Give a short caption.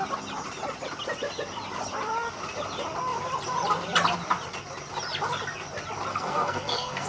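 A flock of chickens clucking.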